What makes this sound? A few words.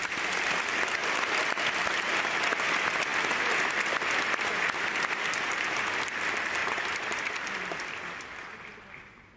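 crowd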